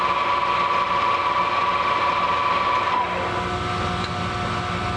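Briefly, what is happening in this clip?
Metal lathe's spindle starting up and running with a steady gear whine while turning down a metal shaft.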